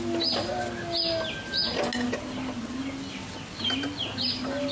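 Birds chirping over and over in short, high, falling notes, a few a second, with chickens clucking low underneath. A few sharp clicks break in now and then.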